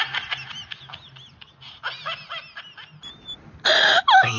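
Laughter in quick short giggling bursts, fading over the first three seconds. About three seconds in comes a brief high tone, and about a second later a short loud burst.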